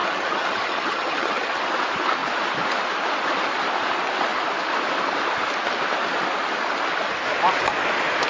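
Steady rushing of a river, with a single sharp click about seven and a half seconds in.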